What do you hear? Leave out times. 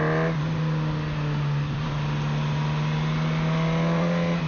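A Suzuki GSX-S1000's inline-four engine heard from the rider's seat on the move. Its note climbs in pitch several times as the throttle opens and falls away as the rider eases off, over steady wind and road rush.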